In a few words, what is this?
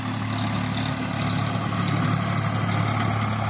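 tractor engine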